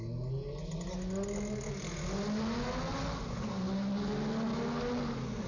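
Lamborghini Gallardo's V10 engine accelerating hard, its note climbing in pitch twice with a gear change in between.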